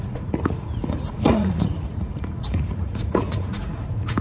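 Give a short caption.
Tennis ball being struck by rackets and bouncing on a hard court.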